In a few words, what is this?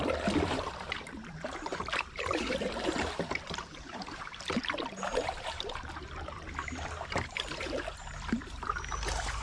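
kayak paddle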